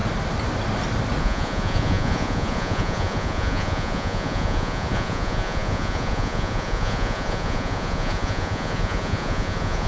Recording of a heavy storm with hailstone and thunders.
AB stereo recording (17cm) made with Sennheiser MKH 8020 on Sound Devices Mix-Pre6 II.
województwo małopolskie, Polska, 9 July 2021